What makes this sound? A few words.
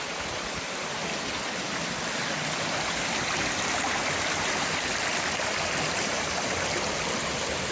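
stream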